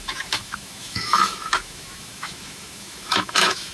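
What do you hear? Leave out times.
Plastic Lego pieces and minifigure parts being picked up and set down on a board: scattered faint clicks and taps.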